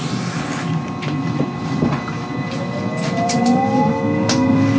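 Traction motors of a JR West 223 series 0 electric train, driven by a Hitachi IGBT-VVVF inverter, whining under power as the train accelerates: from about two and a half seconds in, the whine climbs steadily in pitch. Under it run a rumble and several sharp clicks from the running gear.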